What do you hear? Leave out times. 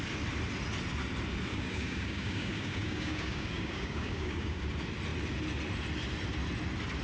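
Freight train of covered sliding-wall wagons rolling past close by at steady speed: a loud, steady rumble of wheels on rail.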